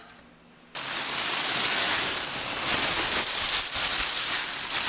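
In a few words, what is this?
plastic bag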